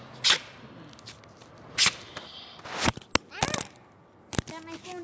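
Handling noises of a homemade tool and a roll of tape being worked by hand: a string of sharp snaps and knocks at uneven intervals, about seven in all, with a brief voice sound about four and a half seconds in.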